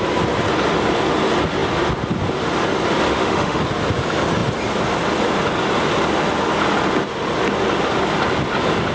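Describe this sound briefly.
Steady rumble of construction-site machinery, with wind on the microphone.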